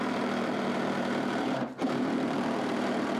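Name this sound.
reciprocating saw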